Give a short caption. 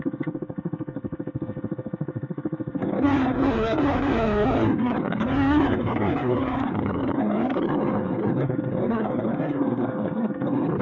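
Motorbike engine idling steadily.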